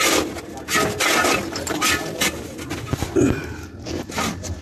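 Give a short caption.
A steel bar or chisel striking and chipping at the concrete floor beside the pipes.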